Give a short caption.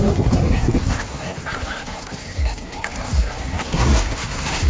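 Shallow sea water splashing and sloshing around legs wading through it, with wind rumbling on the microphone.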